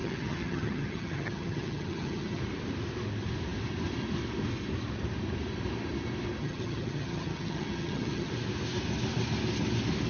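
Tank cars of a long freight train rolling past: a steady rumble of steel wheels on the rails, which grows a little louder and brighter about nine seconds in.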